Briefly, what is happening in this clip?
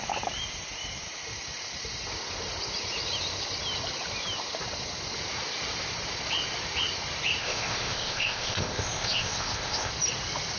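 Birds chirping in many short calls over a steady high-pitched hiss of outdoor ambience.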